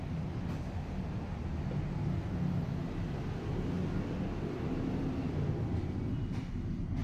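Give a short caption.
A steady low rumble.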